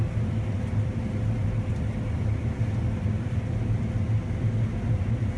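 John Deere S670 combine running steadily under load while harvesting wheat, heard from inside the cab: a loud, even low rumble with a faint steady whine.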